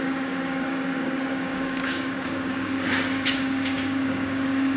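Steady low electrical hum with a few faint, short drawing strokes about two and three seconds in.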